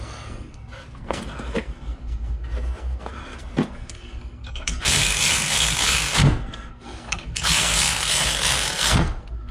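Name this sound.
electric ratchet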